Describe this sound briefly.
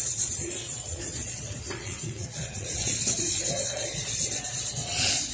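Felt-tip markers scratching and rubbing on paper in many quick, faint strokes as several children colour at once.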